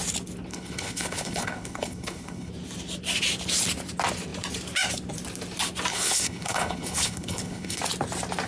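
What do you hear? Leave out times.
Scattered rustling, tearing and crinkling handling noises with many small clicks, over a steady low hum: hands at work on a road bike build.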